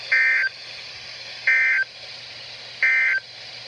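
Three short bursts of Emergency Alert System data tones, the end-of-message signal that closes the alert, played through the speaker of a Midland NOAA weather radio about a second apart over a steady radio hiss.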